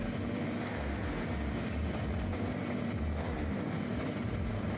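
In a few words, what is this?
motorcycle engine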